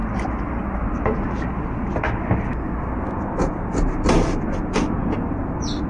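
A kitchen knife cutting a lime on a stainless steel sink drainboard, with a few sharp clicks and knocks of the blade and bowl against the steel, the loudest about four seconds in, over a steady background hiss.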